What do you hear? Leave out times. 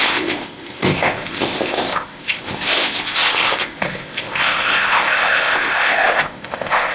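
Plastic wrapping crinkling and polystyrene foam packing rubbing and creaking in irregular bursts as a computer monitor is lifted out of its box.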